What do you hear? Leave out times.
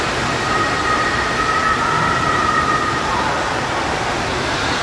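Steady rushing and splashing of water from indoor water-park features: the pouring mushroom fountain and small floor bubbler jets, heard in a large indoor pool hall.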